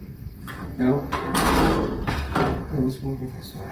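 Metal front frame of a gas fireplace being lifted off, with small knocks and one loud, short scraping clatter about one and a half seconds in as it comes free. The frame's wall bracket pulls out along with it.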